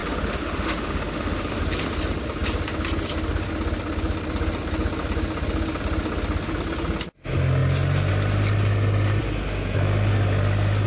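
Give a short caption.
Tractor engine running under load as it drags a bamboo clump out by a rope.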